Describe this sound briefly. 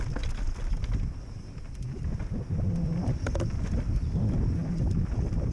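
Mountain bike descending a dirt forest trail at speed: a steady rumble of wind buffeting the camera's microphone and tyres on dirt, with irregular rattles and knocks from the bike over bumps.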